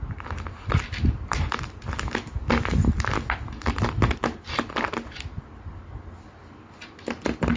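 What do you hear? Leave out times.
Crinkling and rustling of tape-covered paper doll squishies and glossy paper clothing cutouts being handled and peeled off their backing sheet.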